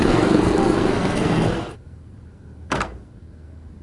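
Street traffic with auto-rickshaw and motorbike engines running, loud for about two seconds and then cut off. It is followed about three seconds in by a single short whoosh.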